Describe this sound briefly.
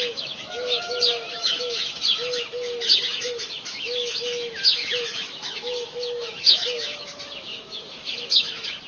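Small birds chirping throughout.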